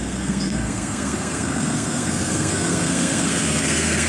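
Steady rumble of a passing motor vehicle, growing slightly louder toward the end.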